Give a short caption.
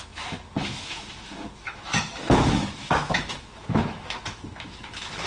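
Metal engine parts and hand tools knocking and clattering on a wooden workbench during an aircraft engine teardown, with a scattering of separate knocks.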